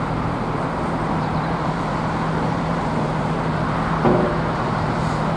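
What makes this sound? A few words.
diesel train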